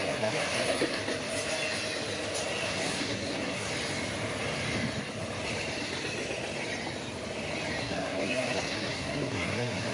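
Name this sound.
freight train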